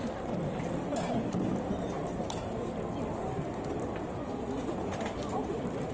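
Open-air stadium ambience: a low murmur of distant voices, with a brief louder sound about one and a half seconds in.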